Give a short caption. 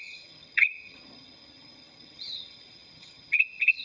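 Black-crested bulbul calling.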